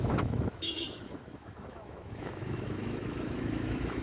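Motorcycle engine running while riding, growing louder in the second half, over a low rumble of wind on the microphone that is loudest at the very start. A brief high-pitched tone sounds about a second in.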